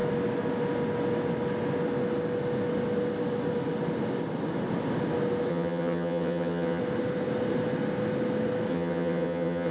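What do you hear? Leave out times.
Airbus A319-112 cabin noise on approach.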